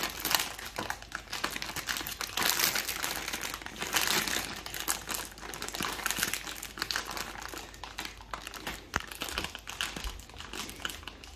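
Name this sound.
plastic bag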